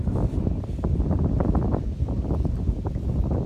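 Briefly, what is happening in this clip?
Rustling of dry grass under walking feet with wind buffeting the microphone.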